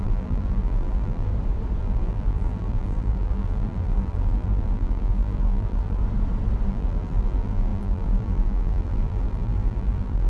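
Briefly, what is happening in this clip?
Steady road and engine rumble inside a car's cabin at motorway speed, heaviest in the deep bass.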